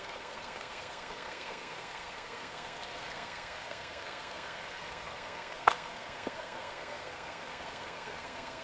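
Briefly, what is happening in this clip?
Steady hiss of rainwater running off after a cloudburst, with a few sharp ticks scattered through it.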